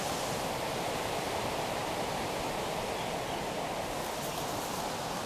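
Steady outdoor background hiss, with one short crackle of the picture book's paper pages being handled near the start.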